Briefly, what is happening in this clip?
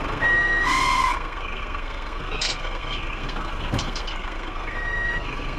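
Vehicle reversing alarm sounding short, evenly spaced beeps over a steady engine rumble.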